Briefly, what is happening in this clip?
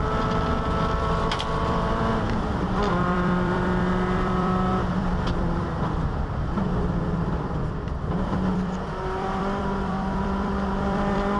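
Opel Kadett E race car's four-cylinder engine under hard acceleration, heard from inside the cabin.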